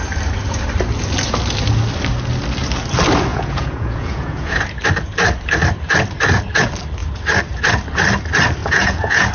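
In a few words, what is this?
knife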